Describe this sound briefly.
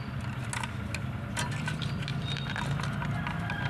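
Thin wire being wrapped and twisted around split bamboo slats: scattered small clicks and ticks of wire and dry bamboo being handled, over a steady low hum.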